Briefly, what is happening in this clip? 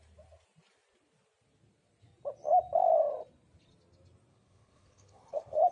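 Spotted dove cooing.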